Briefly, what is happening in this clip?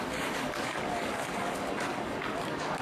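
Classroom recording during a lull: a steady background hiss with faint, indistinct voices and a few light clicks.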